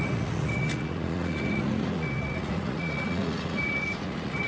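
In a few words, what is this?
reversing alarm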